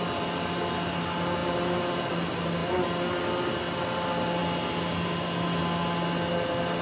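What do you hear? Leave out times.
Automatic flatbed cutting machine cutting medical gown material: the steady drone of its vacuum hold-down blower, with a hum that swells and fades as the cutting head travels.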